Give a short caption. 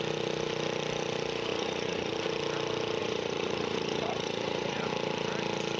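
Small garden-tractor engine idling steadily while the tractor waits hitched to the weight sled.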